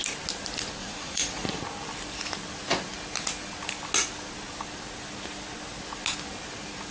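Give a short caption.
Scattered sharp clicks and crackles at irregular intervals, a few much louder snaps among them, from hands handling chocolate surprise eggs: foil wrappers, chocolate shells and plastic toy capsules.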